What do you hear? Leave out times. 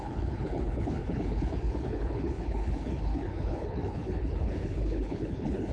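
Freight train of tank cars rolling steadily past: a continuous rumble of steel wheels on the rails.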